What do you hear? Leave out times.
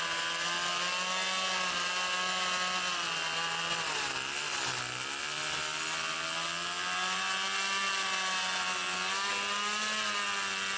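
Lewis Winch's small two-stroke gas engine running hard under load as it winches three stacked boats along the portage trail.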